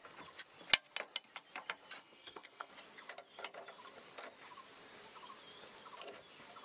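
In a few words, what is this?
clicking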